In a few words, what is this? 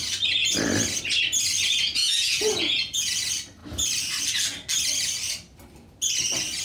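budgerigar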